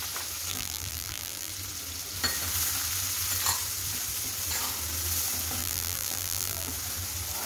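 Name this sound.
frying onions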